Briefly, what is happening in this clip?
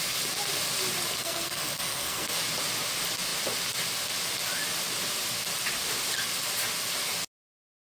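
Chopped onions and whole spices sizzling in hot oil in a nonstick wok, an even hiss with fine crackling as the onions brown.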